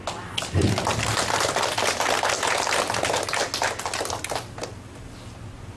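Audience applauding: a dense patter of clapping starts about half a second in and dies away near the end.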